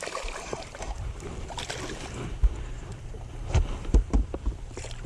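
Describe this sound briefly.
Wind rumbling on the microphone, with a run of knocks, clatter and splashes as a hooked bass is played at the side of a bass boat.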